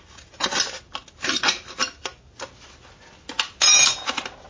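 Hand snips cutting thin sheet metal, a series of short crunching snips. About four seconds in comes a brief, louder metallic clatter with some ringing as cut pieces of metal land on the bench.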